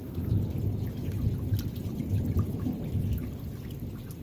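Thunder from a receding storm, rumbling low and slowly fading, with scattered drips of rain close by.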